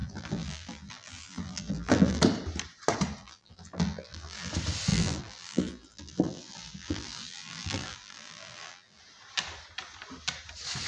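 Puppies playing on a wooden floor: irregular thumps, scrapes and clicks of paws and bodies on the boards, loudest a couple of seconds in and again about halfway through.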